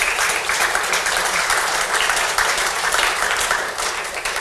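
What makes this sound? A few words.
audience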